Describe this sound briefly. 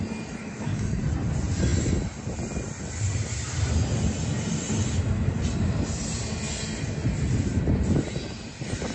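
Union Pacific diesel locomotives passing close with a deep engine rumble.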